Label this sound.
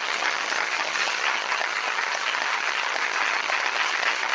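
applause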